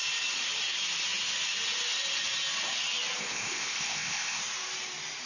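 A loud, steady hiss, easing off about three seconds in.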